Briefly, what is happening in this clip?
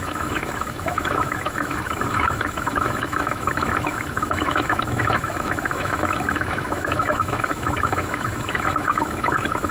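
Water splashing and lapping against the hull of a small paddled boat on a lake, with many small irregular splashes and knocks over a steady wash of water.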